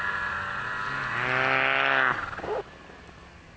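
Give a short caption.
Snowmobile engine revving.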